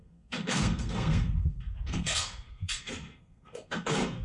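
Steel partition door being set onto its hinges: a series of metal knocks and rattles as the hinges are pivoted into their holes.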